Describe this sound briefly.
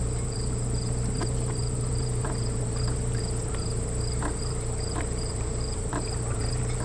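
Insects singing steadily, crickets or similar: a continuous high trill with a regular pulsing chirp just below it, over a low steady hum.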